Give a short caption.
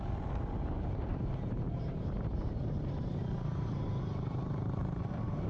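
ATV engine running steadily while riding along a dirt trail, loud and close.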